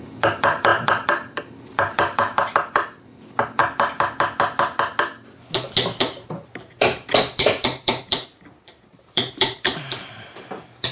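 A hammer tapping a wooden-handled carving chisel as it cuts into wood, in quick runs of about seven light strikes a second separated by short pauses, the strikes growing more irregular in the second half.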